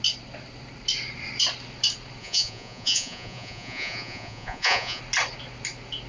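A run of short, sharp clicks, roughly two a second and unevenly spaced, the loudest pair about four and a half seconds in, over a faint steady hum.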